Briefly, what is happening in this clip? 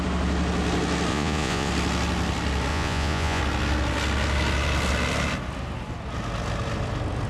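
SA-8 Gecko (9K33 Osa) six-wheeled air-defence vehicle's diesel engine running as it drives.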